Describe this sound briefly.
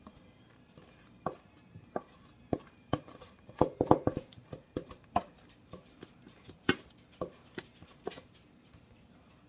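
Batter being scraped out of a metal mixing bowl into a glass loaf pan.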